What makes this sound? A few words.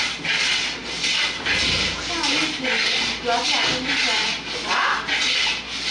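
cable machine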